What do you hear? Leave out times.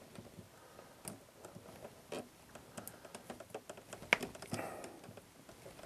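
Small, irregular clicks and taps of pliers squeezing a plastic suitcase connector shut on a wire, pressing its metal blade through the insulation to make the connection.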